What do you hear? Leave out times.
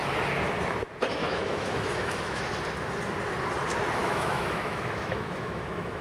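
Demolition excavator working its jaw into reinforced concrete: a steady grinding, crunching din.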